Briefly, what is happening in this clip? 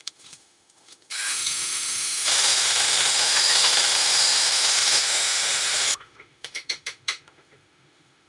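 Table saw cutting through a wooden board.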